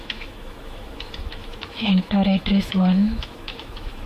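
Computer keyboard typing: quick, irregular keystroke clicks as text is entered into a form. A voice speaks briefly and more loudly from about halfway through.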